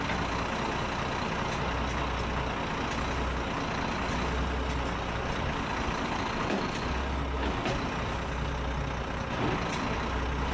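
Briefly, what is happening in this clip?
Renault Kerax 380 DXi truck's diesel engine running steadily.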